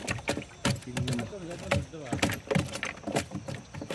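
Freshly caught fish flapping against the wooden floor of a plank boat, an irregular run of sharp knocks and slaps.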